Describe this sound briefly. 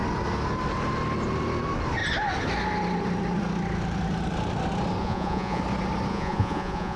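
Go-kart engine heard onboard, running hard.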